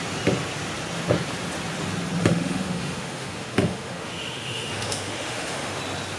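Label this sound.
street noise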